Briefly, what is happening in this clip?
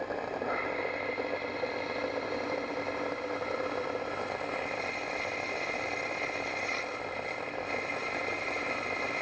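ProtoTrak lathe running with a steady, high-pitched whine while the tool turns the brass nozzle stock.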